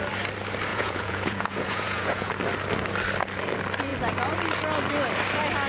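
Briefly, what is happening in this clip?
Outdoor ice hockey game: distant shouts and calls from players and spectators over the constant scrape of skate blades on the ice, with a few sharp stick clacks.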